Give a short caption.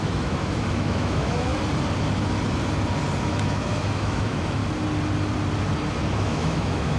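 Heavy diesel engines of a Case excavator and Mercedes dump trucks running steadily, a low engine hum that does not let up.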